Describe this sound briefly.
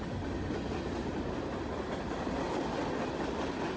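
Freight train of boxcars, tank cars and covered hoppers rolling past: a steady rumble of steel wheels on rail with the clickety-clack of wheels over rail joints.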